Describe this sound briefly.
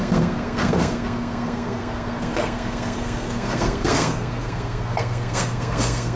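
Steady low hum with about five sharp knocks and clanks of metal scrap parts scattered through it.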